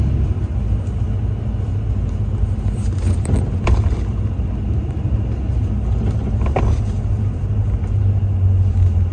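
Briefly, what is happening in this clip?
Car driving along a street.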